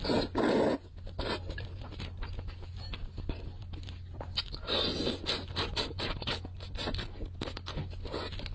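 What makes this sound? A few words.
slurping noodles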